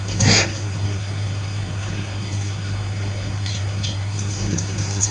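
A puppy's claws clicking faintly on a laminate floor as it moves about, with one brief, louder bump about half a second in. A low, steady hum runs underneath.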